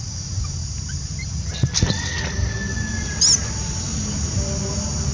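Outdoor ambience: a steady high insect drone over a low rumble, with a few sharp clicks about two seconds in and a short chirp-like burst past the middle.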